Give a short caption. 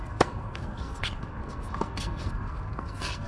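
Tennis rally on a hard court.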